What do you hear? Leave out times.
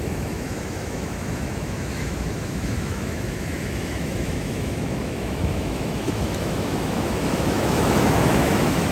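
Ocean surf: waves breaking and foam washing up a sandy shore, swelling and easing as each wave comes in.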